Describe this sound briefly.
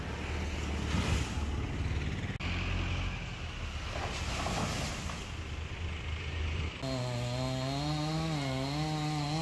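Chainsaw running while cutting trees.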